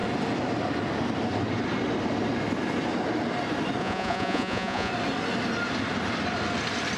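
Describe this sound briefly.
Double-stack intermodal train's container-laden well cars rolling past: the steady noise of steel wheels running on the rails, with a faint steady whine under it.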